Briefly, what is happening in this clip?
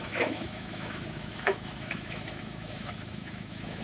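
Hamburger patties sizzling steadily on a hot gas grill, with a few short clinks and scrapes of a metal spatula against the grate.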